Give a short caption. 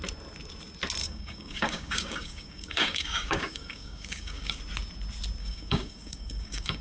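Small parts being handled by hand: light clicks and clinks of metal wire terminals, plastic and cable.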